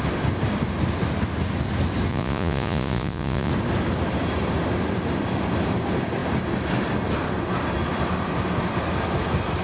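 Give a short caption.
Freight train of tank cars rolling past at close range: a steady, loud rumble of steel wheels on the rails, with occasional clicks as the wheels cross rail joints.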